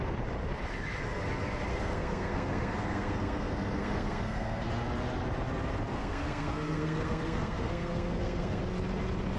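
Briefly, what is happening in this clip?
Go-kart engine heard from onboard, its revs climbing along the straights and dropping off into the corners several times over, with a steady rush of wind and road noise.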